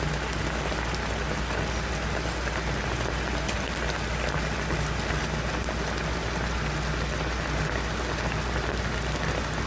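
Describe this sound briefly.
Pork chops and vegetables in tomato sauce simmering in a skillet: a steady crackling and bubbling with scattered small pops.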